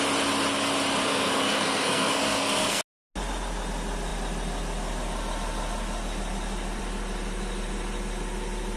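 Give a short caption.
Duomatic track tamping machine running: a loud, steady diesel engine and machinery noise.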